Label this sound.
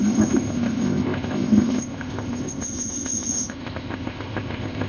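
metal lathe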